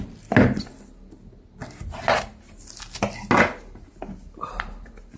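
Small knife and cardboard phone box being handled on a wooden desk: a few sharp knocks and taps as they are knocked and set down, the loudest about half a second in, with softer rustles and taps between.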